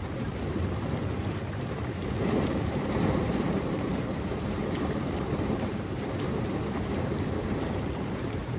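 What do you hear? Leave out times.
Steady rain falling.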